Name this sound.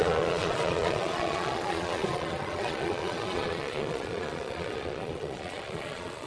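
wind and water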